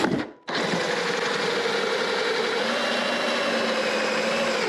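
Power drill running a 1 3/4-inch hole saw through thick black plastic, a steady whine with plastic shavings cutting. It stops for a moment about half a second in, then cuts again steadily, its pitch sagging and picking back up midway.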